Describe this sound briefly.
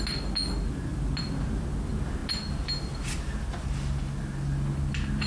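Light metallic clinks and taps of small steel parts, a new universal joint and its bearing cups being handled and fitted at the workbench: about a dozen scattered clicks, several ringing briefly.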